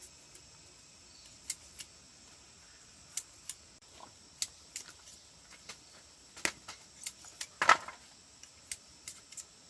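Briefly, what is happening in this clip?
Irregular light clicks and knocks from handiwork.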